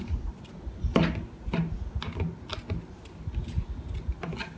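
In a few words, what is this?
spoon stirring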